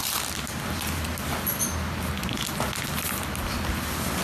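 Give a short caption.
Pokémon trading cards being handled and laid down on a playmat: soft rustling and sliding with a few sharp card clicks and taps.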